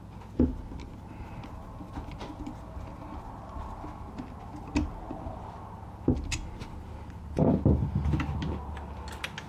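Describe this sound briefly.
Sparse light clicks and taps of a screwdriver bit turning screws into an aluminium handguard.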